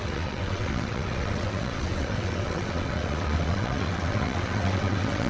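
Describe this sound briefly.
Light rail tram approaching and running in alongside the platform.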